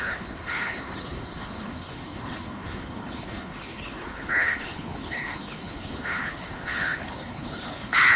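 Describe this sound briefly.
Indian peafowl calling.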